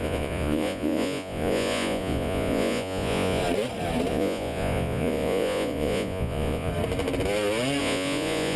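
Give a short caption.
Yamaha YZ250 two-stroke dirt bike engine, heard close up from the rider's helmet, revving up and falling back again and again as the throttle is worked along a woods trail.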